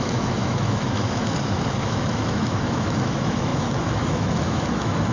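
Lit charcoal barbecue bucket burning: a steady crackling hiss with scattered small pops.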